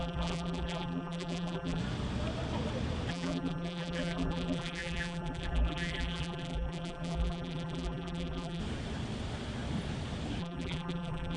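Steady low rumble of a vehicle engine and road noise as a trolley bus drives along, with people's voices chattering over it.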